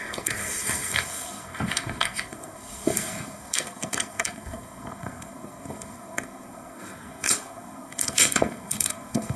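Plastic Lego bricks clicking and tapping as they are handled and pressed onto a small brick model: scattered light clicks, busier and louder in the second half.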